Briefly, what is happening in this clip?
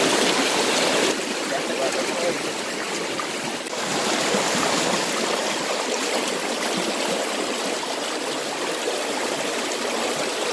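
Fast-flowing muddy river rushing over rocks in a steady wash of water noise, its loudness stepping up or down suddenly a few times.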